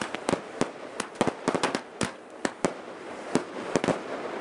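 Aerial fireworks bursting overhead: a rapid, irregular string of sharp bangs, several a second, over a steady noisy background.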